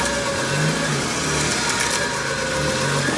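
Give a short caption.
UAZ-469 off-road vehicle's engine running steadily at low revs.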